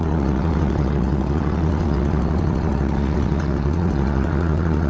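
Dodge M37 truck's flathead straight-six engine idling steadily, with an even low rumble and no revving.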